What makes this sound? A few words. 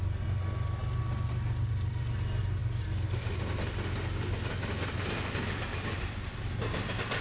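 freight train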